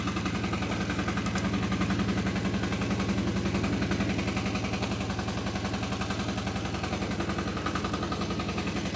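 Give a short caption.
A motocultor (walking tractor) engine running with rapid, even firing pulses.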